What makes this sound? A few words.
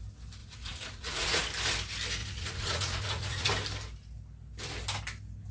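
handling noise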